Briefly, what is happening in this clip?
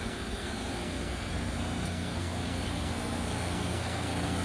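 Northern Class 156 Sprinter diesel multiple unit moving past along the platform, its Cummins diesel engines running under power: a steady low drone with a pitched engine note above it, gradually growing louder.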